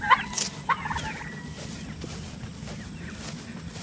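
Young turkeys in a pen giving two short chirping calls about a second apart, then faint background only.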